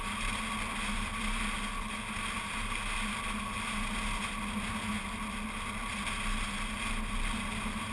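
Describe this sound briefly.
Road and wind noise from a moving car, picked up by a camera mounted outside the car's door, with a steady drone underneath.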